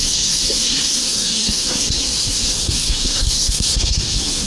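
Dull low thumps and knocks from a child scrambling and bouncing on a small trampoline, sparse at first and coming thick and fast in the second half, over a steady high hiss.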